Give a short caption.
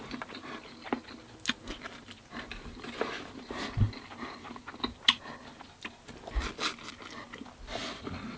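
A person chewing mouthfuls of instant noodles close to the microphone. Irregular small mouth smacks and clicks come through, with chopsticks working in the plastic tub.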